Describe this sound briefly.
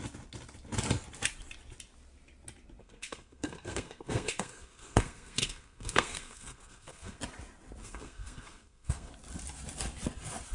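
A cardboard box being opened by hand: fingers picking at packing tape, a box cutter slitting the tape, and the cardboard flaps being pulled open. It comes as a run of irregular scrapes, rips and small knocks.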